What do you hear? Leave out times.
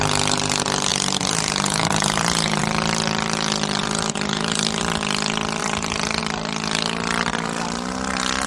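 Valach 120 B2-4T four-stroke twin engine and propeller of a 1:3-scale RC Savage Bobber model plane in flight, a steady drone.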